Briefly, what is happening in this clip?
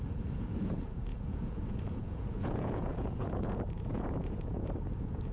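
Wind buffeting the microphone of a camera riding on a moving bicycle: a steady, heavy rumble with irregular gusty flares.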